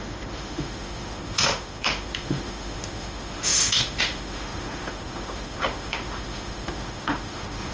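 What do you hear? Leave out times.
Irregular sharp clicks, light metallic clinks and short scrapes from hand work on an amplifier circuit board with a soldering iron.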